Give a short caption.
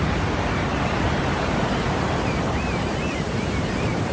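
Sea waves washing onto the shore in a continuous surf roar.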